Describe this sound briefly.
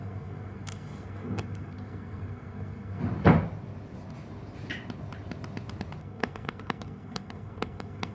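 A run of small irregular clicks from an F24-8D crane radio remote control set being operated.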